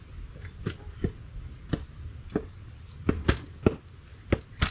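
Footsteps of a person walking at an easy pace, a step roughly every half to two-thirds of a second, over a low steady rumble.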